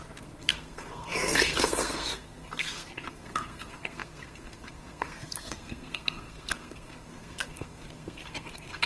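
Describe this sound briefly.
Close-miked biting and chewing of a soy-pickled green chili pepper: many short wet crunches and mouth clicks.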